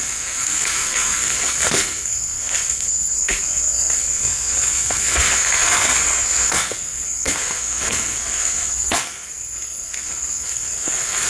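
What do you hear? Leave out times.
Dry oil palm fronds rustling and scraping as they are pulled and handled.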